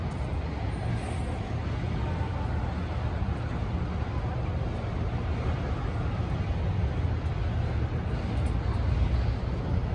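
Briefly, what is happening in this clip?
City street traffic.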